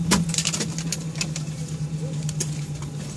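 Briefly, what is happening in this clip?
Airliner cabin noise just after landing: a steady low hum that slowly sinks in pitch.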